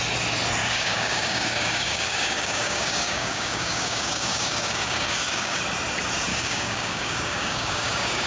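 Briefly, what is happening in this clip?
Fan-type snowmaking guns running: a steady, loud rush of air and water spray.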